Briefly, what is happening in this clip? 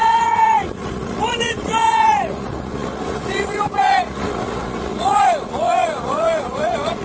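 Paramotor engine running steadily in flight, with wind on the microphone.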